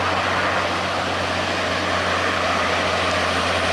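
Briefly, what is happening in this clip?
Highway traffic passing one vehicle after another, each swelling and fading, over the steady low drone of a Hino 500 diesel truck's engine that grows louder as the truck draws near.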